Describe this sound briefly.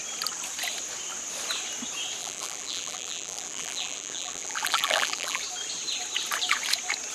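Hands splashing and dipping duck eggs in a shallow running stream, in several short bursts of splashing. A steady high-pitched drone runs underneath.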